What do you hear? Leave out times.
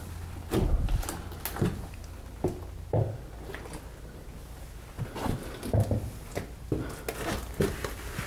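A small aluminium camera tripod being handled and set up: scattered clicks and clacks of its leg clips and metal legs.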